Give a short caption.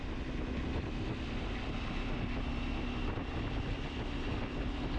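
KTM 890 Adventure's parallel-twin engine running while riding, its note rising and settling several times, with wind noise on the microphone.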